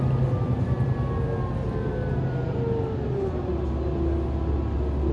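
MTA city bus heard from inside, its engine and drivetrain running with a steady rumble. A whine slowly falls in pitch as the bus slows and rises again near the end. The low engine note drops to a deeper pitch about halfway through.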